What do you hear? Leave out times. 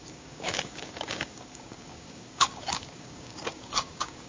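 Takis rolled tortilla chips being crunched and chewed loudly, in a string of sharp crunches throughout.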